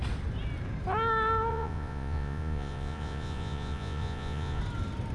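Steady street traffic rumble heard while cycling. About a second in, one short pitched tone sounds for under a second, flat in pitch apart from a brief rise at its start.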